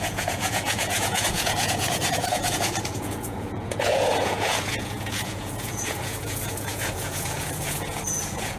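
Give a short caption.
Rock salt being spread by hand on a concrete walkway: grains scattering and crunching on the pavement under footsteps, with a few louder crunches.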